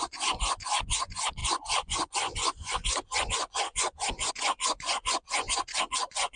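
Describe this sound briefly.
Wolf Garten Saw Pro 370 Power Cut, a curved pruning hand saw, sawing through a tree stem with fast, steady back-and-forth strokes; its two-way teeth cut on both the push and the pull.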